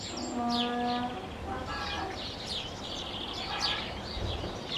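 Birds chirping in a rural ambience, many short quick chirps. Near the start, a lower steady call lasts about a second.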